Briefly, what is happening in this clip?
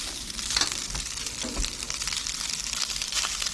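Fried rice sizzling in a hot wok while it is stirred and tossed, the utensil scraping and tapping against the wok in quick, irregular strokes over a steady sizzle.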